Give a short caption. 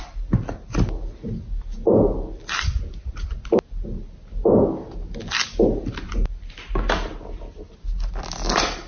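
Hands kneading, poking and stretching soft clay-mixed slime: sticky squelches, little pops and bursts of crackling snaps, with quieter gaps between.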